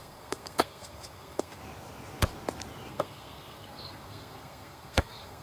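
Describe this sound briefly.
A football thudding as it is struck, about ten sharp hits at uneven intervals.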